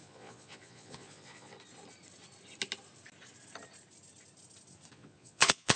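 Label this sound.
impacts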